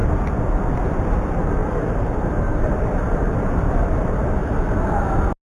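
Steady, loud low rumbling noise of a handheld camera being carried and swung about, over the general hubbub of an airport terminal; it cuts off suddenly near the end.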